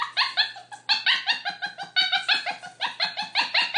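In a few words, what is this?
dog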